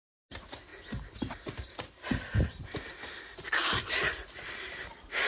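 Bare feet thudding on carpeted stairs during a stair-climbing exercise, starting about half a second in, followed by hard, out-of-breath breathing from the exertion.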